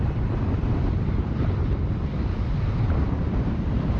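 Steady wind rushing over the microphone of a camera moving along a road, with vehicle and road noise mixed in.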